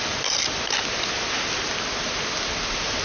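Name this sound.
ambient noise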